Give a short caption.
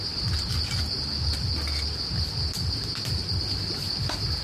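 A steady, high-pitched drone of insects in chorus, unbroken throughout.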